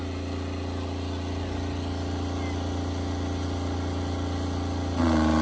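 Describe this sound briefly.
Diesel tractor engines labouring under heavy load in a tractor tug-of-war, the engine note sagging and picking up again.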